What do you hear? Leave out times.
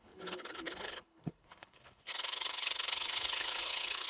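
Workshop tool sounds in quick cuts.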